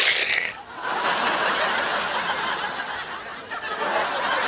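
Sitcom studio audience laughing, a dense sustained wave of laughter, after a brief loud noise right at the start.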